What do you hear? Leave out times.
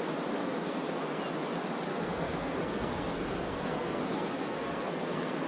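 River water rushing steadily over rocks in a shallow riffle, with a low rumble that comes and goes.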